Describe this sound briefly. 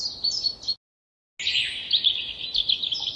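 Songbirds singing.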